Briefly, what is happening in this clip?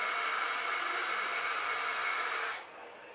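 Small electric grinder's motor running steadily as it grinds roasted acorns with allspice.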